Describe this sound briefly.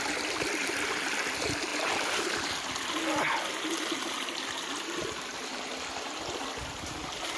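Shallow mountain stream running and trickling over stones, a steady babbling of water heard from right beside it.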